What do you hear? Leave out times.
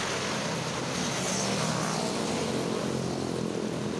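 Motorcycle engine running while riding in traffic, its note shifting a little with speed, over steady tyre and wind noise and the sound of other vehicles passing.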